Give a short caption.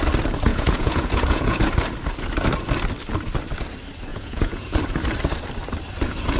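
Downhill mountain bike ridden fast down a rough bike-park trail, heard from the rider's action camera: steady wind rush and tyre roar on dirt, with constant rattling and knocking from the bike over bumps and rocks.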